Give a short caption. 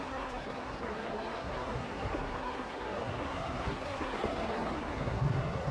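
Fast river current rushing steadily.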